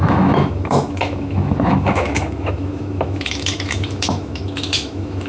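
Scattered light clicks and taps of plastic measuring spoons clinking and a clip-top glass jar's wooden lid being handled while salt is measured out, over a low steady hum.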